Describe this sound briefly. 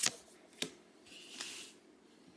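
Trading card booster pack wrapper being torn open and crinkled by hand.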